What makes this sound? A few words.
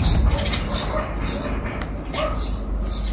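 sparrow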